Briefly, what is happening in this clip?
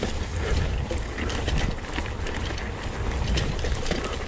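Bicycle ridden over a bumpy grass track: a steady low rumble from the tyres on rough ground, with irregular clicks and knocks as the bike rattles over the bumps.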